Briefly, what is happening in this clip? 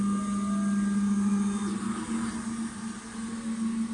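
MD 6L industrial large-format 3D printer's stepper motors running as the print head moves over the part.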